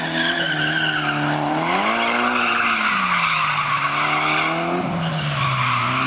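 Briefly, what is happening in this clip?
A competition car driven hard around a tight cone course.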